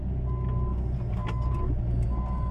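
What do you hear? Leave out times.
Front-end loader's diesel engine working hard, heard from inside the cab.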